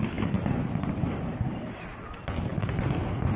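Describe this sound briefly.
Aerial fireworks bursting overhead: an irregular run of bangs and crackles.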